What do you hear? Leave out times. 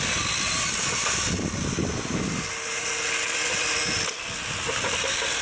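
Several radio-controlled on-road race cars running laps, their motors making a high-pitched whine that rises and falls in pitch as the cars speed past and brake for the turns.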